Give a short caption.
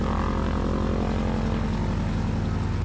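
Piston engine of a propeller aircraft running steadily on the ground, a loud drone with a fast even beat.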